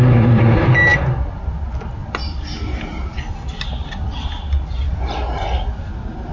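1150-watt microwave oven running with a steady hum. A single beep sounds about a second in, and the hum cuts off just after it. A few faint clicks follow.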